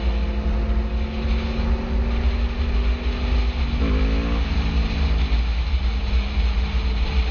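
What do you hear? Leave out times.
Sport motorcycle engine pulling away and accelerating hard through the gears.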